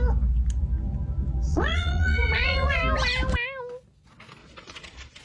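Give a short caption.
Kitten meowing: two long drawn-out meows, the first sliding down in pitch.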